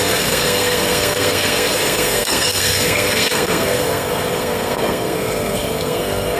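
Khari puris deep-frying in hot oil, a steady sizzle. About two and a half seconds in, a sharp clink of the wire skimmer against the steel pan as the puris are scooped out, with a lighter one a second later; after that the sizzle dies down.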